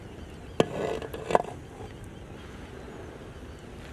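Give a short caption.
A large metal ladle scooping biryani from a big pot.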